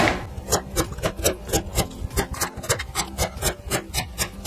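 Cleaver slicing a peeled carrot into thin rounds on a cutting board: quick, even chops about four a second, each stroke cutting through the carrot and knocking the board, the first one louder.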